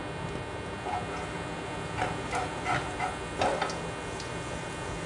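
Whole spices (cumin seeds, cardamom, cinnamon and mace) frying in hot oil in a nonstick pan: a faint steady hiss with a handful of small crackles and ticks, bunched between about one and four seconds in, as the spices splutter.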